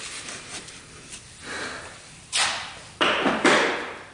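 Dull knocks and clunks of hands and tools handling parts around an ATV's carburetor, with a few louder clunks about two and a half to three and a half seconds in and small clicks between.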